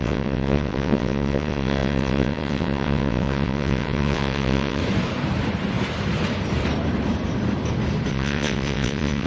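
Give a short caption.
Norfolk Southern freight train's cars rolling steadily past at close range. There is a continuous rumble with the rhythmic clickety-clack of steel wheels over the rail joints.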